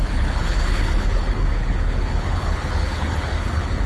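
Town street ambience: a steady hiss of distant traffic with a low wind rumble on the microphone.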